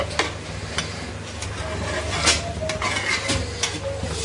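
A long metal spatula stirring thick curry in a kadhai, with scattered light clinks and scrapes of metal against the pan over a steady low hum.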